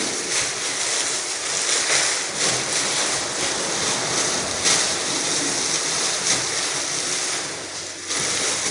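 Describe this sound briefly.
Thin clear plastic bags rustling and crinkling as stacks of cakes are slipped into them by gloved hands.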